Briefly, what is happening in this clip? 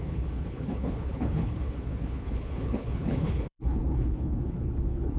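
Inside a local train car: the train's steady deep rumble and running noise as it pulls into the station.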